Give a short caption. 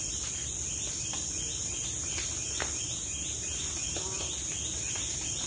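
Steady high-pitched insect chorus in wet tropical forest.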